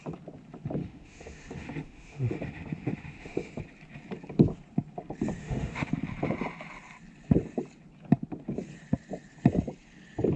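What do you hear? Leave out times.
Water lapping against a plastic kayak hull in patches of splashy hiss, with scattered sharp knocks and clicks from fishing tackle being handled on the kayak.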